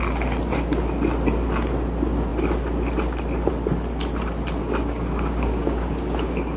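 A person chewing a mouthful of cheese ball, with faint mouth sounds and small scattered crunches.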